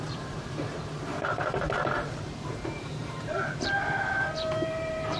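Chickens clucking briefly about one and a half seconds in. Then a rooster crows, one long drawn-out call held for about two seconds.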